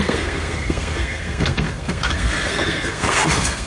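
Phone handling noise: clothing rubbing against the microphone, a few sharp clicks, and a louder rustling scrape about three seconds in.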